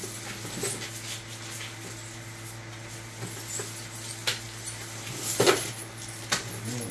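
Costume jewelry being handled and sorted on a table: scattered light clicks and knocks, the loudest about five and a half seconds in, over a steady low hum.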